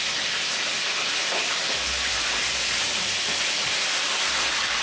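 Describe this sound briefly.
Smash burger patties frying in a very hot pan: a steady, dense sizzle, with a couple of light clicks along the way.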